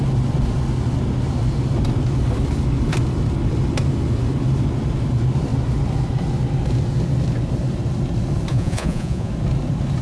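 Steady low rumble of a car's engine and tyres heard from inside the cabin while driving, with a few brief sharp ticks.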